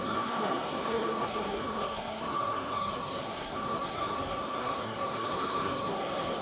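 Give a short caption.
Vintage Royal Model 608 commercial upright vacuum cleaner running steadily with a high-pitched whine, as it is pushed back and forth over shag carpet.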